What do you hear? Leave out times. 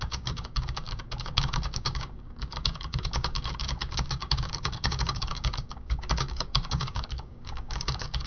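Continuous typing on a Dolch Inet 386 keyboard: plate-mounted Cherry MX Blue switches clicking under thin doubleshot ABS keycaps, with a few short pauses.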